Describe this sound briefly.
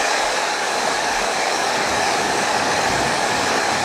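Steady rushing storm noise of heavy rain and wind.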